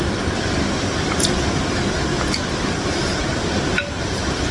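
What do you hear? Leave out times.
Slurping and chewing of instant noodles in broth, with scattered short wet mouth clicks and smacks, over a steady low rumble of background noise.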